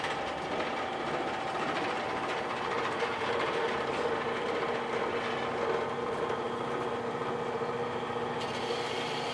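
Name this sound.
band saw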